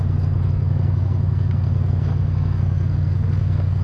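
An old car's engine running at a steady, unchanging pace as it climbs slowly up a rough dirt trail, loud on a camera mounted outside on the body, with light scattered clatter.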